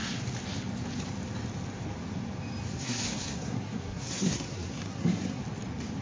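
Steady supermarket background hum and murmur, with two short rustles about three and four and a half seconds in and a few light knocks as sweet potatoes are handled.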